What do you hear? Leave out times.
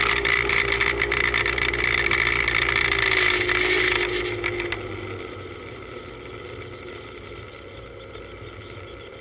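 Speedboat engine running at speed under a loud rush and buffeting of wind and water.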